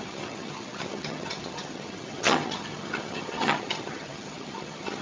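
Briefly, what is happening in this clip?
Pioneer CT-M6R six-cassette changer's tape transport clicking and clunking as it switches from play to fast-winding and back. A handful of scattered clicks over faint tape hiss.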